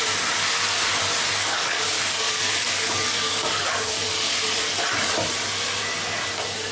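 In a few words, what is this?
frying meat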